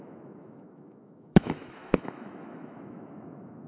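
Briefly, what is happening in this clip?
A 36-shot 2-inch fireworks cake firing its shells one after another.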